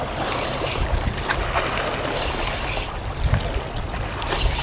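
Wind buffeting the microphone over water lapping, with scattered faint clicks.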